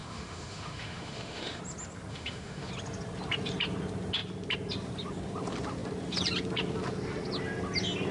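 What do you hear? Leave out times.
Small songbirds chirping with many short, sharp calls.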